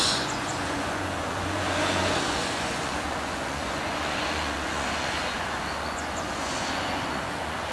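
Steady distant city traffic noise: a low, even hum with a faint hiss over it.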